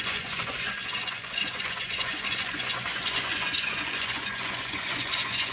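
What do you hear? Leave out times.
Loose coins clinking and jingling without a break as hands rake and push a pile of them around a metal coin tray.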